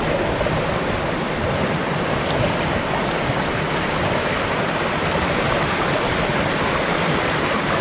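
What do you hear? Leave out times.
Steady rush of running water.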